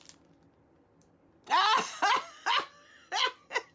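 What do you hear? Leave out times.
A woman laughing.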